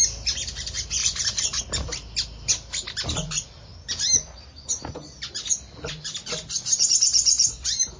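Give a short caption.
Sunbird (sogon) calling.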